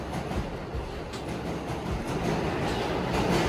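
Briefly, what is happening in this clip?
Stainless-steel subway train running past a platform in an underground station: a steady noise of wheels on rails with occasional sharp clicks.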